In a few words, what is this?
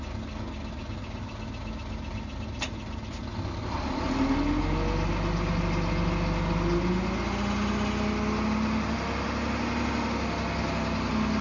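diesel engine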